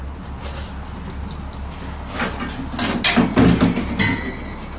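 Storage room door being opened: a run of clicks and knocks about two and a half seconds in, the loudest a heavy thump, then a faint thin squeal near the end.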